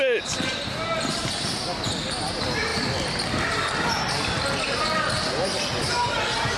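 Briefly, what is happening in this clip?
Basketball game sound echoing in a large gym: crowd and player voices over a basketball being dribbled and sneakers squeaking on the hardwood court.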